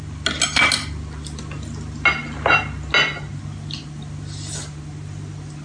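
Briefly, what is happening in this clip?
A knife and utensils clinking and knocking against a serving tray while a roast duck is carved.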